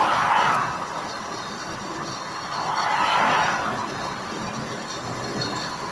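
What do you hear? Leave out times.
Tyre and wind noise of a car at motorway speed, heard from inside the cabin.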